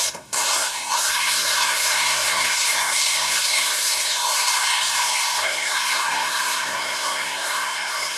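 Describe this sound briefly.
A power tool's motor running and buzzing, its pitch wavering as it works under load.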